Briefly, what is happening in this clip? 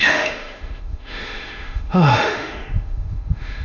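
A climber's hard breathing.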